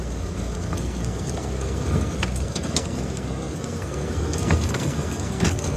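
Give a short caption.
Off-road 4x4's engine running as it crawls over a rough dirt track, heard from inside the cabin, with scattered knocks and rattles from the bumps.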